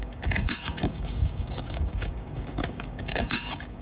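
Corner rounder punch cutting the corners of thick paper cards. There are two sharp snaps about three seconds apart, each coming just after a short crunch as the punch is pressed down.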